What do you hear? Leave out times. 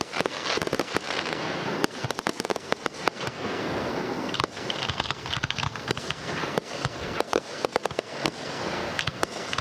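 Aerial fireworks display going off: a dense, unbroken run of rapid bangs and pops, many overlapping.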